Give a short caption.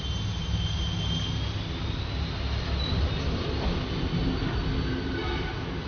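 Steady low mechanical rumble.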